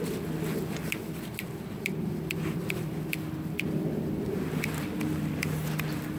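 A steady low mechanical hum with a run of about seven sharp clicks, roughly two a second, in the first half.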